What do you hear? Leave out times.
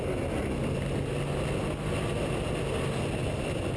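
Race car engine heard onboard under hard acceleration, its revs climbing and dropping back several times through upshifts, over a constant rush of wind and road noise.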